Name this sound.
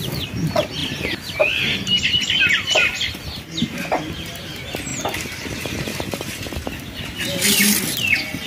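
bird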